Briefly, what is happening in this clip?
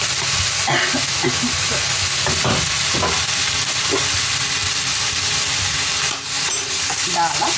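Diced vegetables sizzling steadily in a hot nonstick wok.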